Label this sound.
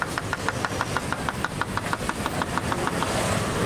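knife chopping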